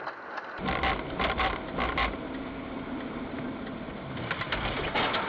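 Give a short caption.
Steady road and engine noise from a car.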